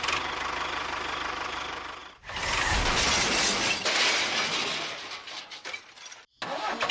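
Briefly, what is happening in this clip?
Engine-like running sound of toy model tractors, in several segments with sudden cuts between them.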